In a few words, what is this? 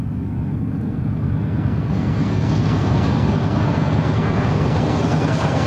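freight train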